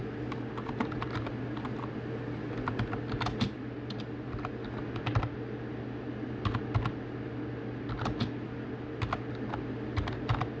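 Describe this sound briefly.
Fast typing on a mechanical keyboard: a continuous run of key clacks with some sharper, louder strikes, over a steady low hum.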